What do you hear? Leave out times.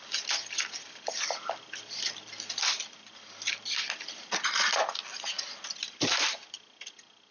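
Handling noise as a rubber stretch band is pulled off its cardboard packaging card: irregular small clicks, scrapes and rustles.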